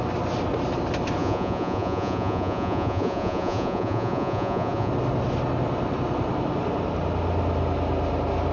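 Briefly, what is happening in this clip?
Truck's diesel engine running steadily as the truck drives slowly, a low hum whose note shifts slightly a few times.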